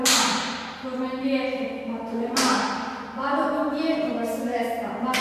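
Three sharp cracks about two and a half seconds apart, each ringing on briefly in the room, over a continuous voice.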